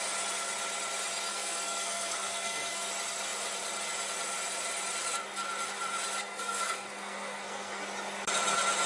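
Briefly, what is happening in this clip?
Bandsaw running with a steady motor hum while its blade rips lengthwise through pine boards; the cutting noise swells and eases as the wood is fed, with a few brief lulls between cuts.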